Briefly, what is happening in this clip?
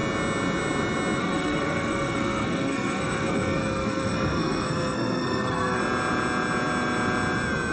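Electric motor and propeller of a radio-controlled glider running steadily, heard from a camera on board over a constant rush of air.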